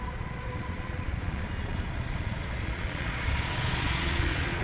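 Scooter engine and road noise while riding, swelling about three and a half seconds in. Near the end a short, loud vehicle horn beep.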